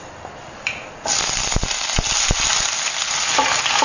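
Hot coconut oil with a few faint pops, then about a second in sliced onions hit the pan and set off a sudden loud sizzle that keeps going, with a few low knocks as they are scraped in with a wooden spatula.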